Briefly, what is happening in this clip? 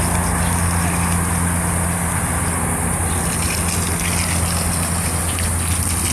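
Water gushing steadily from the open end of a garden hose, a continuous hiss, with a steady low hum underneath.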